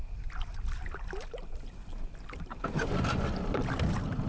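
Small fishing boat on the water: a steady low drone, with splashing and knocks that grow louder about three seconds in.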